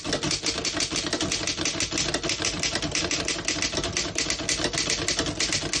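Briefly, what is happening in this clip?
1928 Underwood No.5 manual typewriter being typed on.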